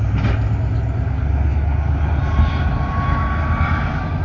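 Freight train pulling away: a steady low rumble as the last hopper wagon rolls off along the track, with a faint thin whine in the second half.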